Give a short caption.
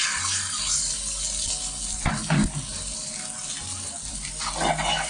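Kinmedai (golden-eye snapper) fillets searing in hot olive oil with garlic in a steel frying pan over a gas burner, a steady high hiss of sizzling as the skin side browns.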